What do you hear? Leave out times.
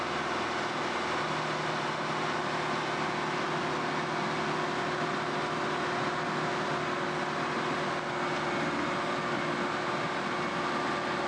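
Diesel engine of an Atlas 1604 wheeled excavator running steadily, with a constant hum and hiss.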